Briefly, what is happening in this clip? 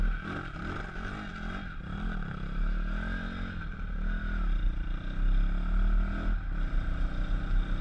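Single-cylinder four-stroke YX 160cc pit bike engine running under way, its pitch rising and falling as the throttle opens and closes, with rattling from the bike over rough ground. The engine is freshly fitted and being run in, so it is kept to modest revs.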